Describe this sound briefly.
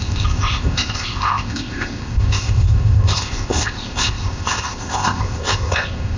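Dark liquid finish poured from a plastic bottle into a clear plastic cup.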